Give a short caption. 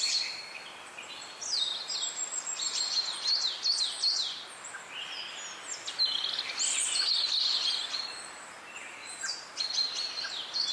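Small birds chirping and trilling in short repeated phrases over a faint outdoor hiss.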